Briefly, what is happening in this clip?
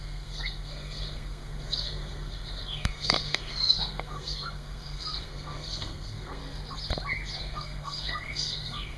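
Golden pheasant chicks peeping.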